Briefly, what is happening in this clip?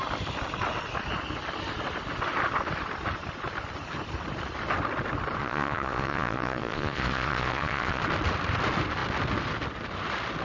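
Steady rush of wind buffeting the microphone while riding a motorbike, mixed with the bike's engine and tyre noise on the road.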